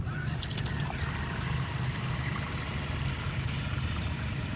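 Small electric motor of a homemade paddle-wheel RC boat running steadily, its paddle wheels churning and splashing the water.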